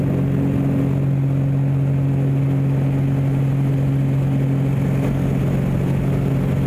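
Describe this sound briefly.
Aerobatic biplane's piston engine and propeller running at steady high power, heard from inside the cockpit with airflow noise, the drone holding an even pitch and level throughout.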